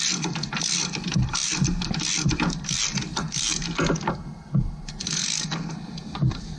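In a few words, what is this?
ratchet wrench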